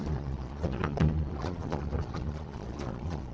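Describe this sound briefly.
Wind rumbling on the microphone, with irregular knocks and clatters as an aluminium dinghy is held and tied alongside the boat.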